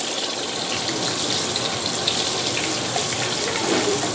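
Chopped onion sizzling in hot oil in a deep frying pan: a steady hiss with small crackles.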